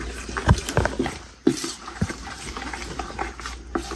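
Spatula stirring thick, wet puppy mush on a plate, with a few short knocks, the loudest about a second in.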